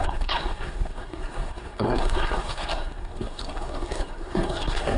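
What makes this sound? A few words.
cheese grater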